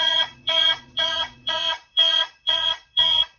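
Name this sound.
fire alarm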